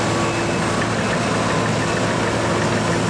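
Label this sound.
bulldozer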